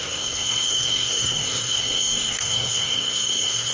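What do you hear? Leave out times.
Steady chorus of night insects, crickets, a constant high chirring. A few short, soft low rumbles and a couple of sharp ticks come through it.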